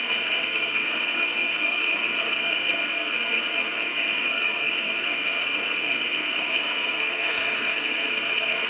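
HO-scale model diesel locomotive's MRC sound decoder playing a steady diesel engine idle while the locomotive stands still.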